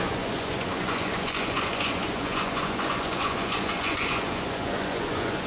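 West Highland white terrier puppy eating from a bowl: faint, irregular small clicks and crunches, which stop about four and a half seconds in.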